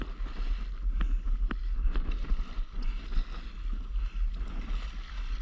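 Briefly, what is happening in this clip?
Wind buffeting a camera microphone held just above the sea, over water lapping and splashing against a stand-up paddleboard, with scattered small knocks and splashes.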